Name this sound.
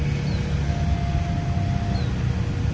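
ambience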